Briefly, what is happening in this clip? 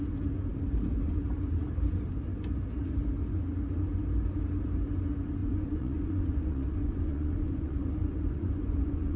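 A bus engine and road rumble heard from inside the moving bus.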